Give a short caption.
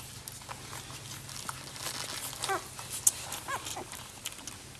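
Newborn Thai Ridgeback puppies, eyes still closed, squeaking in short high cries that glide in pitch.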